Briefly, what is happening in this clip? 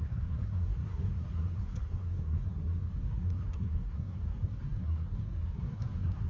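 Car road noise heard from inside the cabin while driving slowly on an unpaved gravel road: a steady low tyre and road rumble.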